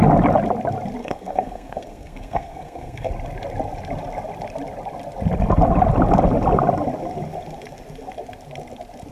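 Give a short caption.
Scuba regulator exhaust.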